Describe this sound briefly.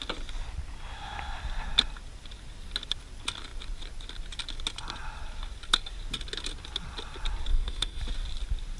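Scattered small clicks and knocks of hands handling a plastic tackle box, charger cables and a camera, over a low steady rumble.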